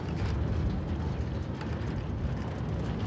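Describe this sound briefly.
Narrow-gauge diesel locomotive hauling a train of loaded peat wagons: a steady low rumble of engine and rolling wagons.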